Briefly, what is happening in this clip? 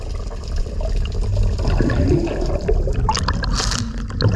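Water sound heard underwater: a steady low rumble.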